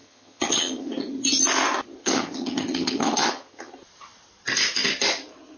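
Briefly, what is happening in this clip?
Glass marbles rolling along a wooden marble run, a rumbling roll broken by quick clattering clicks as they hit the wooden blocks and drop between chutes.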